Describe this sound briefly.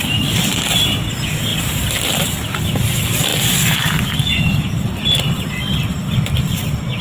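Dry sticks and grass crackling and rustling as a stick snare trap is set in the ground by hand, over a steady low rumble of wind on the microphone. Faint high chirps come and go.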